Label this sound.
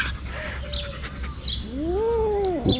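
kitten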